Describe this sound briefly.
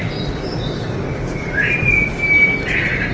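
Small birds chirping and singing, played from a bird video through a television's speakers, over steady background noise.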